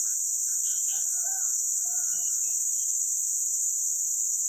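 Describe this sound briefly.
A steady, high-pitched drone of insects in the forest.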